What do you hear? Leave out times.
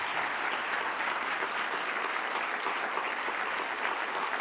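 Large audience applauding.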